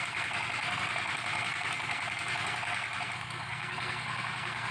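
Small diesel engine of a well-drilling rig running steadily with a fast, even beat, driving the rig while drilling cuttings are being lifted from the borehole.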